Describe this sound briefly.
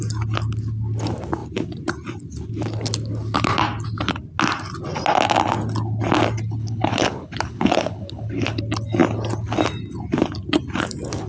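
Repeated sharp crunches and chewing as a person bites pieces off a hard white chalky bar and grinds them between the teeth, close to the microphone.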